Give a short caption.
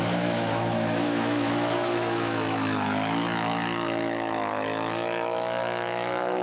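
ATV engine revving hard under load as the machine ploughs through a deep mud hole, its pitch rising and falling as the rider works the throttle.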